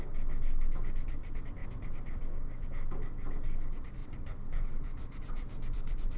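Felt-tip marker rubbing across paper in quick, even back-and-forth strokes, several a second, as an area is coloured in.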